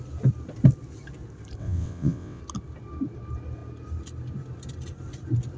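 Low, steady rumble of a car driving slowly, heard from inside the cabin, with a few soft knocks scattered through it.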